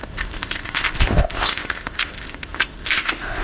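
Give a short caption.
A bunch of keys jingling in the hand with light clicks.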